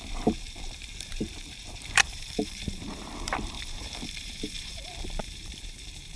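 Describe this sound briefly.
Underwater sound of steady hiss with scattered faint crackling clicks and low swishes of water movement.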